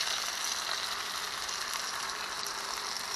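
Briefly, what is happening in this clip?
Vegetables in oil sizzling in a hot frying pan as coconut milk is poured over them.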